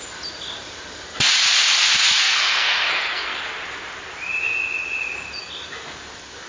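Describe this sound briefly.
Narrow-gauge steam locomotive suddenly releasing steam.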